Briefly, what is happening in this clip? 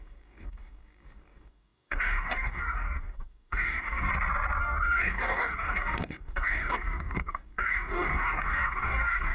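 Onboard sound of a radio-controlled truck driving over concrete: its motor and gears whine steadily over rumble from the tyres and wind on the camera.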